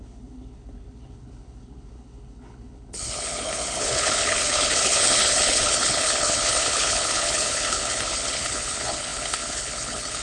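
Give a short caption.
Diced tomato and onion tipped into a hot, oiled pot, sizzling in the hot oil.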